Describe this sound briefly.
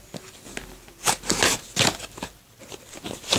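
A cardboard box being opened and handled.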